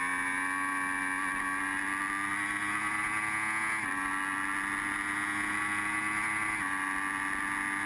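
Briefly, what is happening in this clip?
Sport motorcycle's engine running hard on a racetrack, heard from the bike itself.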